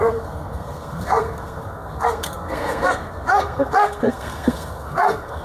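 Pomsky (Pomeranian–Siberian Husky cross) puppy giving a string of about nine short barks and yips at irregular intervals.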